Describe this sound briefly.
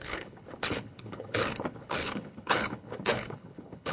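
Hand socket ratchet clicking in runs of quick strokes as screws are tightened down; a long run first, a pause with only small clicks.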